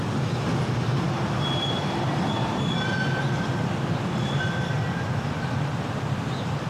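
Electric streetcar running away along the track with a steady low rumble. A few faint, brief high-pitched wheel squeals come in the middle.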